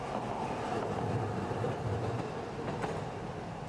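A tram passing through a level crossing, running on over the rails with a low rumble that swells and then eases off. The crossing's warning bell rings continuously.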